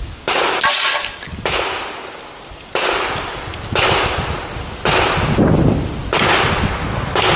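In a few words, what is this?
rifle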